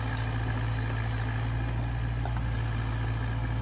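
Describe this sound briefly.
Diesel engine of a Cat 304 mini excavator running steadily while it digs out a drainage ditch, with a few faint knocks.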